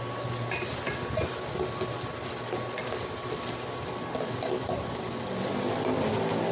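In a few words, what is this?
frying food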